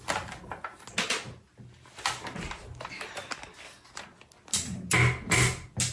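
Small clicks and knocks of objects being handled and set down, with two louder knocks in quick succession about five seconds in.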